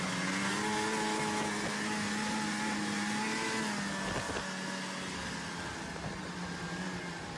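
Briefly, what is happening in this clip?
Snowmobile engine running under way on a trail, its pitch rising as the throttle opens and dropping back a few times, over a steady rush of track and wind noise.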